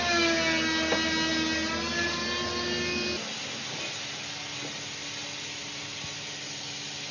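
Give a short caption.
Power tools working wood in short edited clips. A motor whine sags and recovers in pitch under load.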